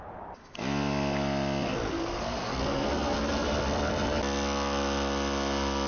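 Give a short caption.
Portable 12 V tire compressor running with a steady buzzing motor hum, pumping a plastic bottle up to about 7 bar.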